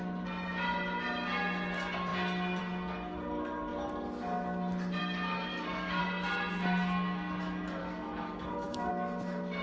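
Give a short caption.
A ring of church bells being rung half-muffled in change ringing: a steady, continuous run of bell strokes, with a leather muffle on one side of each clapper so that one stroke of each bell sounds open and the other muffled.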